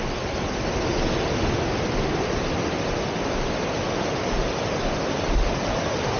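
Steady rushing noise of wind over the microphone mixed with surf breaking, with no engine to be heard. Two short low bumps come about four and a half and five and a half seconds in.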